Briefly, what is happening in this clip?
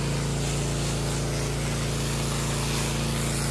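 A hose jet spraying water onto a wet concrete floor, with a steady motor hum running underneath.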